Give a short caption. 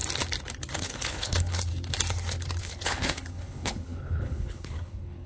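Soft plastic card sleeve rustling and scraping as a trading card is handled and slid into it, in short irregular scratchy bursts.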